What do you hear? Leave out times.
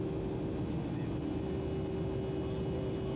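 Boeing 737-300 cabin noise during the climb after takeoff: the CFM56-3 turbofans and the airflow give a steady rumble and rush with a constant droning tone over it.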